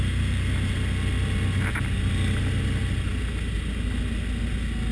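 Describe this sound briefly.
ATV engine running as it is ridden, its note rising and falling with changes in speed.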